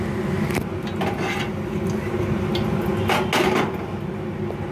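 Whole bay leaves sizzling in hot oil in a pressure cooker, over a steady hum. There are a few sharp clatters of kitchen utensils and pots, the loudest past the middle.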